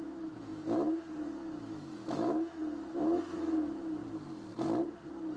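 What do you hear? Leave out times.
Car engine revving through a universal HKS-style muffler. The throttle is blipped again and again, so the exhaust note climbs and falls repeatedly.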